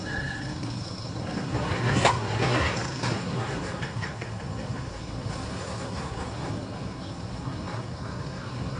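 Steady low rumble from a standing diesel freight train, with a brief loud noisy burst about two seconds in and five quick short chirps near the end.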